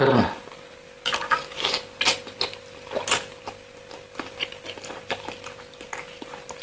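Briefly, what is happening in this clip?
A person eating boiled noodle soup.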